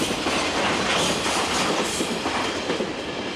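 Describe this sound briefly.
Container freight train's wagons rolling past, the wheels clicking over rail joints.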